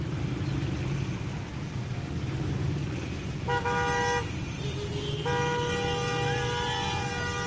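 Road traffic running steadily, with a vehicle horn honking. There is a short honk about three and a half seconds in and a long, held honk from about halfway to the end.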